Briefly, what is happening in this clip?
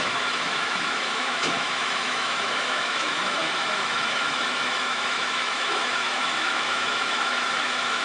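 Steady hiss of steam escaping from the standing C61-20 steam locomotive.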